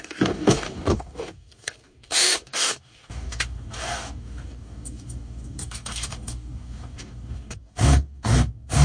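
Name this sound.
drill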